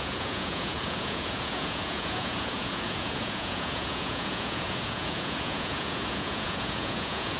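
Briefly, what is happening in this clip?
A wide waterfall pouring into a river pool: a steady, even rush of falling water.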